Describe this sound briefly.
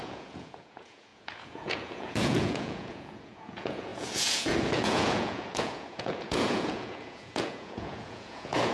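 Many fireworks and firecrackers going off together: a dense, unbroken string of sharp bangs and pops, near and far, many of them echoing.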